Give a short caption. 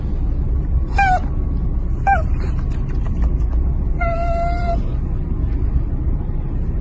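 An otter making squeaky calls, about six of them. Most are short and drop in pitch.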